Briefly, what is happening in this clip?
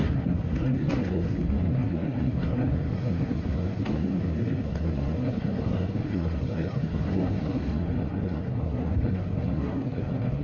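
Steady low rumble of a commercial wok range and kitchen ventilation, with occasional sharp metal clinks of a ladle and wire strainers against steel pots and woks.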